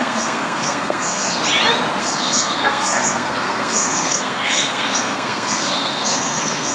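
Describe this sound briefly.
Many birds chirping in rapid, high, overlapping calls over a steady background noise.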